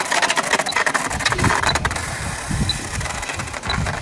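RC A-4 Skyhawk model jet skidding across ice on its belly: a dense clattering scrape that thins out after about two seconds into an uneven low rumble as the slide slows.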